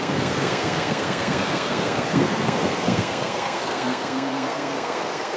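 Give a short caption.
Steady rush of water spilling and splashing over small concrete weirs between fish-farm pools.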